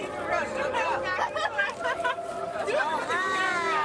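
Several people chatting, with one voice drawn out and falling in pitch near the end.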